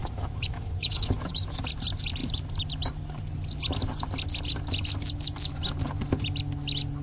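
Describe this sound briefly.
Day-old wood duck ducklings peeping.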